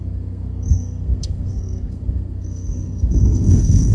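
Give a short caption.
Hummingbirds hovering around a nectar feeder.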